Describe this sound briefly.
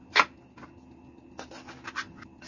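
Small kitchen knife slicing bell peppers held in the hand.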